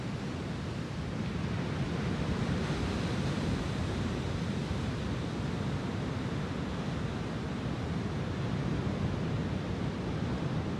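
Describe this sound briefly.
Lake Superior surf breaking and washing up onto a sandy beach.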